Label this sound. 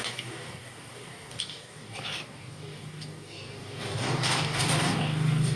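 dishes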